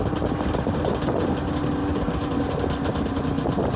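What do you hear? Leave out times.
A 2001 Ski-Doo MXZ 800 snowmobile's two-stroke twin engine running at low speed while the machine rides slowly over snow, a steady drone with irregular sharp clicks and rattles over it.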